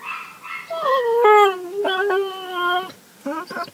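Basset hound crying: a long whine begins about a second in, falls in pitch and then holds steady, followed by two short whimpers near the end.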